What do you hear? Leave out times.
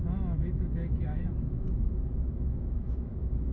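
Steady low rumble of a car cruising at highway speed, heard from inside the cabin: tyre and engine noise on a smooth, newly built highway surface.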